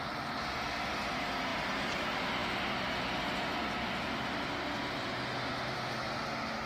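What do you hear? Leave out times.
1999 Claas Mega 204 combine harvester running under load while threshing turnip rape: a steady engine hum with the rush of the threshing machinery.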